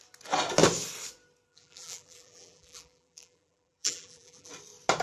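Chopsticks pushing and turning papaya leaves in a steel pot: leaves rustling and the sticks knocking against the pot, in several short bouts, the loudest about half a second in.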